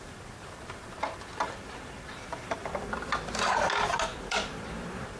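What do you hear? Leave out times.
Unpacking a Re-Ment miniature kitchen set: clear plastic bags crinkling, cardboard packaging rustling and small plastic parts clicking and tapping.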